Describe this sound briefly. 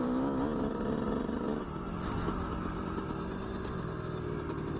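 2006 Yamaha YZ125's single-cylinder two-stroke engine being ridden hard, revving up and falling back over and over as the throttle opens and shuts.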